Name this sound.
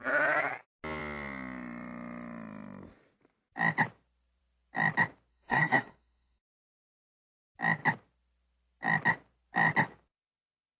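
cattle, lion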